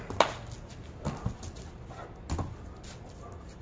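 A large Great Dane's paws thumping and scuffing on a concrete rooftop as it jumps and lands: a handful of short knocks in the first three seconds, the loudest about half a second in.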